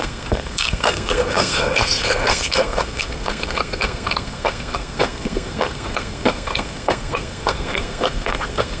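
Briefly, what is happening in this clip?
Mouth eating crisp cucumber bibimbap: cucumber slices crunching in quick repeated bites with wet chewing, in several louder bouts of crunching.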